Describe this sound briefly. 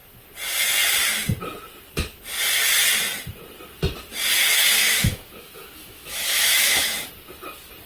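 Hand pump inflating a latex balloon.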